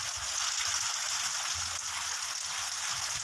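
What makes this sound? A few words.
rain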